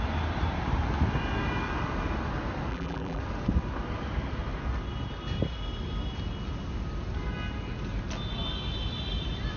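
City street traffic passing, with low wind rumble on the microphone and a few dull thumps. Faint higher-pitched tones come and go through it.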